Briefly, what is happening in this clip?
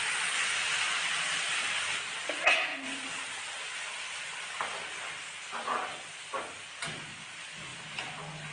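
Chopped onions frying in hot oil in a nonstick pan, with a spatula scraping and tapping against the pan.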